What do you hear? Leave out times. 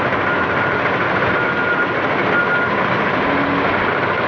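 A bulldozer at work, its steel crawler tracks clattering with a steady thin squeal over the engine noise.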